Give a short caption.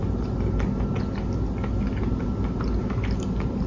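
Close-miked chewing of a mouthful of bacon, egg and cheese sandwich: faint, scattered wet mouth clicks.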